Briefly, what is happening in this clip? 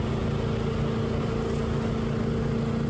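Tow boat's engine running steadily at towing speed, an even drone that holds its pitch, with the hiss of the boat's wake and spray underneath.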